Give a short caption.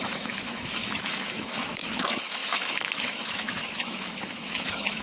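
Mountain bike rolling along a dirt forest trail.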